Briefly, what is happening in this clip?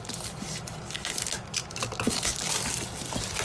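Clear plastic shrink wrap crinkling and tearing as it is pulled off a planner cover, a run of irregular sharp crackles.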